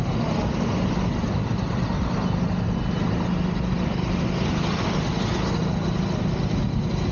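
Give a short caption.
Steady road noise of a car driving along a city street: a heavy low rumble of tyres and wind.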